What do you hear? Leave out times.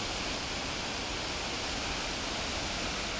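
Rain-swollen stream rushing as whitewater through a rocky gorge, a steady loud rush of water.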